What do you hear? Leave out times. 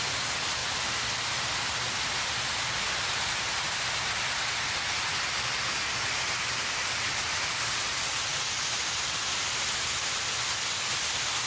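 Steady rushing hiss of moving water from a water feature in a pond, with no breaks or separate events.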